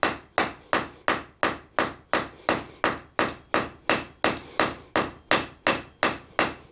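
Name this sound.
hammer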